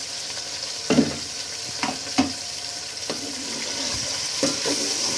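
Raw chicken pieces sizzling as they go into hot oil in a metal pot, the sizzle growing a little louder in the second half. A metal spoon stirs them, clinking sharply against the pot several times.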